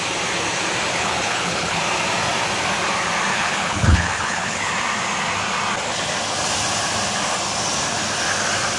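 Canister vacuum cleaner running with a steady whoosh of motor and suction, its hose nozzle held over a tiled floor. A brief low thump about four seconds in.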